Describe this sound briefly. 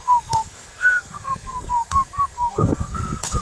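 A volleyball being struck several times in a sand-court rally, sharp hits that are the loudest sounds.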